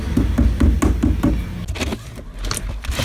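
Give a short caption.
Irregular knocks and clicks from hands handling an opened LCD TV and its parts on the bench.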